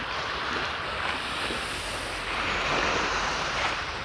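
Steady seaside ambience: small waves washing over a rocky, weedy shore, with some wind.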